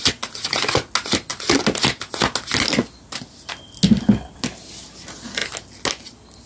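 A deck of cards being shuffled by hand: a rapid run of crisp card flicks and clicks for about three seconds, then a few scattered clicks.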